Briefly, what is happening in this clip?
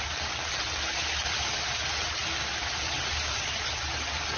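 Ginger and cumin paste frying in hot oil in a kadai, a steady loud sizzle as it is stirred with a flat steel spatula.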